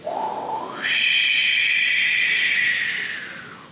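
A man imitating the wind with his voice and breath: a brief hooting "whoo", then a long breathy whoosh that swells about a second in and slowly fades out.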